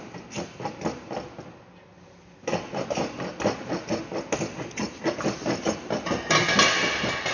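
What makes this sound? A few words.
hand plane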